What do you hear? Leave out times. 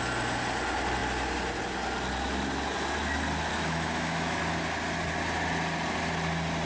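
Class 158 diesel multiple unit pulling away under power.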